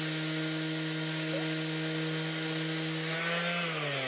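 Haiko HOS18N cordless random orbital sander running at a steady pitch while sanding a wooden board, with the motor's hum and the hiss of the sandpaper. Near the end its pitch rises a little as the sander is lifted off the board.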